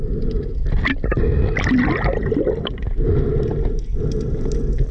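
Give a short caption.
Muffled underwater sound picked up around a free diver: water churning and bubbling, with knocks and scrapes.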